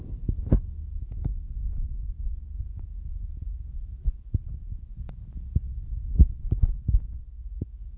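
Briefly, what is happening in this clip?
Low, steady rumble of a moving car heard from inside the cabin, broken by irregular sharp knocks and thumps.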